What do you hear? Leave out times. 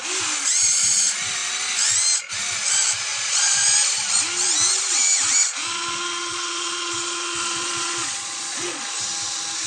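Huina 1594 RC excavator's electric motors and gearboxes whining in repeated spurts as the boom, arm and bucket move. Each spurt rises to a steady pitch, holds, and drops away when it stops.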